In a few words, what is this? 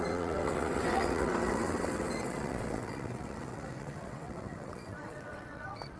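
vehicle engine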